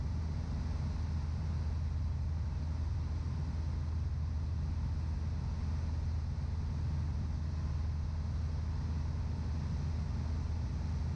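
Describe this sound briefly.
Low, steady drone of a Piper PA-28-161 Warrior II's four-cylinder Lycoming engine and propeller, heard inside the cockpit in level flight, unchanging throughout.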